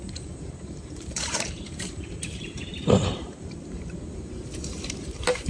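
Handling noises of an airgun: rustling and a dull knock about three seconds in, then one sharp click about five and a half seconds in, followed by low thumps.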